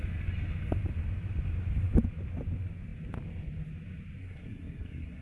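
Freight train of covered goods wagons rolling past on the track: a heavy low rumble of wheels with a few sharp clanks over rail joints, the loudest a little over two seconds in. The rumble then drops to a quieter steady roll as the wagons move away.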